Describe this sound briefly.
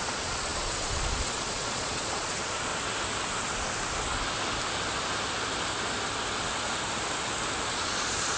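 Steady hiss of rain falling outdoors.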